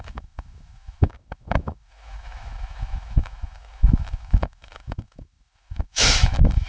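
Scattered soft knocks and clicks, with a brief burst of rustling noise about six seconds in.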